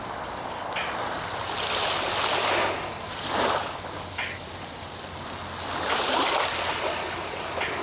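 Small waves washing up and drawing back over a coarse-sand beach, with one wash about one and a half seconds in and another about five and a half seconds in. A few faint short ticks come in between.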